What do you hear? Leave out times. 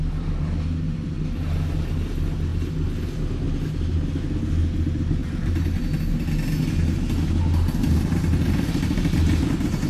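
Freight train of tank cars rolling past at close range: a steady, loud low rumble of wheels on rail.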